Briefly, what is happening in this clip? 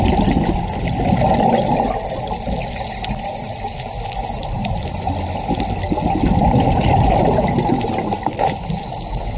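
Scuba diver's exhaled bubbles from the regulator, heard underwater.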